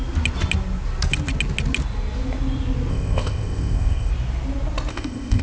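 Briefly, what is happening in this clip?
Computer keyboard being typed on in short, scattered bursts of keystrokes.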